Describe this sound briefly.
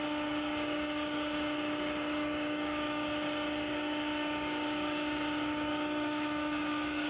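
Vertical hydraulic used-clothes baler's motor and hydraulic pump running steadily.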